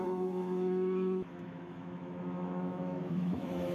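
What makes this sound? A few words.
motorcycle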